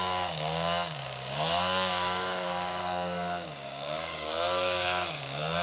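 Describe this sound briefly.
Large-scale radio-controlled aerobatic model plane's engine and propeller, the pitch swinging up and down over and over as the throttle is worked while the plane hangs in a hover just above the ground.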